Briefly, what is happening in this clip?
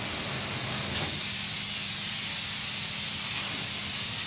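Polyurethane spray-foam gun hissing steadily as insulation foam is sprayed onto the underside of a roof, with a faint low hum underneath and several short knocks scattered through.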